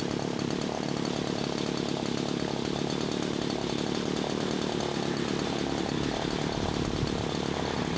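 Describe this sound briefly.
Small engine of a homemade multirotor aircraft running rough and low.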